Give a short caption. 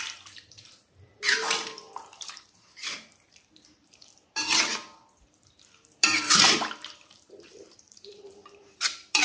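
Spatula scraping and knocking against a wok while stirring shredded chicken in a wet sauce.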